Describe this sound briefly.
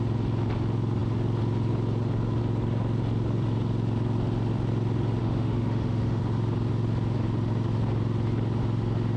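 2003 Suzuki Intruder 1400's V-twin running steadily through a Vance & Hines Classic exhaust while cruising at an even speed.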